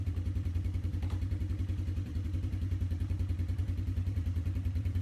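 Small ATV engine idling steadily with a fast, even putter. There is one light click about a second in.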